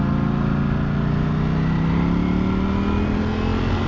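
Ducati Panigale V4 S's V4 engine pulling under steady acceleration, its note rising slowly and smoothly in pitch, over a rush of wind noise.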